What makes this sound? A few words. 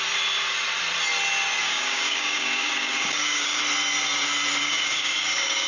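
power tool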